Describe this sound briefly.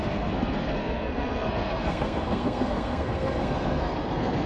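Freight train cars rolling past close by: a steady, loud rumble and clatter of steel wheels on the rails.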